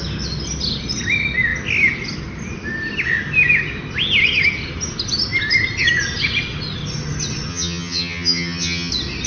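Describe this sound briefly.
Small birds chirping and twittering in a continual stream of short, quick calls, over a faint steady low hum.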